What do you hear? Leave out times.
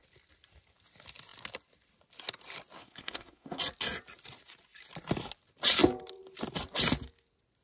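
Birch bark being scraped and shredded into tinder with a blade: dry rasping and tearing strokes.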